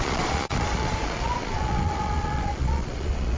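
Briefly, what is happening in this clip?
Small ocean waves breaking and washing on a sandy beach, with wind buffeting the microphone in a fluctuating low rumble.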